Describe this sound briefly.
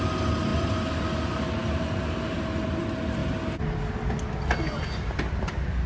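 Coffee vending machine brewing and dispensing a cappuccino into a paper cup.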